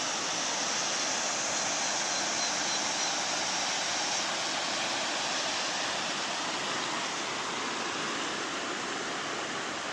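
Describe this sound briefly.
A muddy river in flood rushing over rocks and rapids: a steady, loud wash of fast-moving water.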